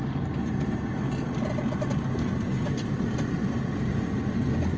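Steady vehicle engine rumble with road noise, starting abruptly at an edit and fading out just before the end.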